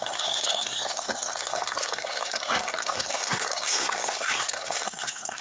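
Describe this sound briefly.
Fish curry boiling hard in a kadhai: a steady bubbling hiss full of fine pops and crackles.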